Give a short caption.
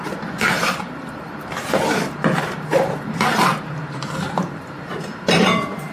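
A metal ladle scraping and knocking against a plastic strainer and inside an aluminium pot as coconut milk is worked through the strainer and stirred in. It makes about half a dozen short, irregular scrapes and knocks.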